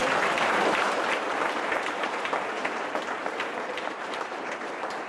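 Audience applauding, loudest at the start and slowly dying down into scattered claps.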